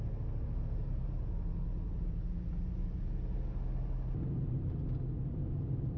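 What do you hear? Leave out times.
Motor vehicle driving: a steady low engine hum with road noise.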